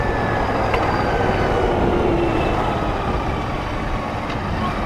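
Royal Enfield Continental GT650's 648 cc parallel-twin engine running steadily as the bike cruises at highway speed, under a dense, steady rush of wind and road noise.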